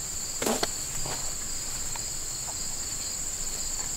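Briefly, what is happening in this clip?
Steady high-pitched chorus of insects, such as crickets.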